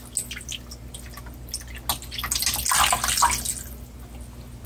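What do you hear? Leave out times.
Water poured from a plastic pitcher into a slow cooker's stoneware crock over a beef roast.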